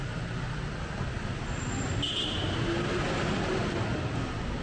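Steady low rumble of city background noise, typical of traffic heard from a pedestrian area, with one short high chirp about two seconds in.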